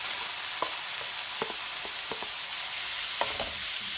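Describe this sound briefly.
Grated cauliflower, green pepper, onion and prawns sizzling in olive oil in a nonstick wok while a wooden spoon stirs them, with scattered taps and scrapes of the spoon against the pan.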